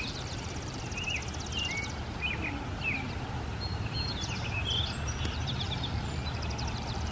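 Outdoor ambience of several birds chirping and calling in short whistled notes, with a fast high trill twice, over a steady low rumble.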